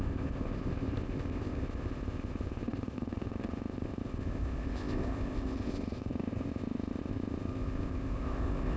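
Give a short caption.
1997 Honda XR650L's single-cylinder four-stroke engine running under way, its note rising and falling with the throttle.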